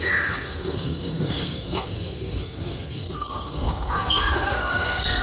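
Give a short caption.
Outdoor rural ambience: a steady chorus of insects trilling in high, evenly pulsing tones, with birds chirping and calling on and off over it.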